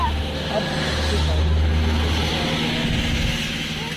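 A low steady rumble that swells to its loudest about two seconds in and eases off near the end, with faint voices over it.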